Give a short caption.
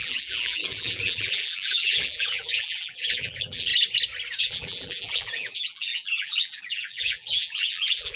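A flock of budgerigars chattering and chirping without a break, many birds at once, with a few soft low thumps.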